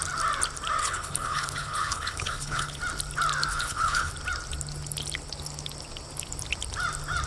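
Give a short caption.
Birds calling in runs of short, repeated calls, several times over, above the faint patter and drip of rain.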